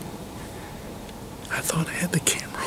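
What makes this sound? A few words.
whisper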